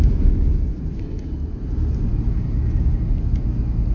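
Steady low rumble of a car, heard from inside its cabin, with a few faint clicks in the first second or so.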